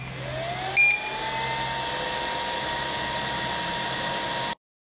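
3D sublimation heat press machine starting its cycle: a motor inside it spins up with a rising whine that settles into a steady hum, and the control panel beeps once about a second in. The sound cuts off suddenly near the end.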